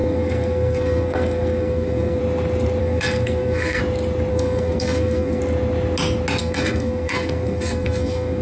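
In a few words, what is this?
utensil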